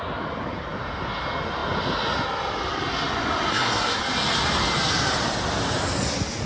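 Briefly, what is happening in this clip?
Twin-engine jet airliner on final approach passing low overhead.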